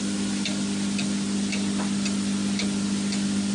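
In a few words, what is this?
cuckoo clock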